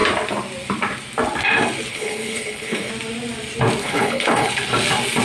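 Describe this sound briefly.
Onions sizzling in oil in a non-stick pan while a spatula stirs and scrapes them in short strokes.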